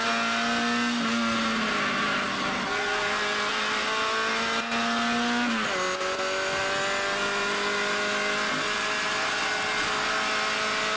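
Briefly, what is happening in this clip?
Mini race car's engine heard from inside the cabin at racing speed, its pitch climbing steadily through each gear.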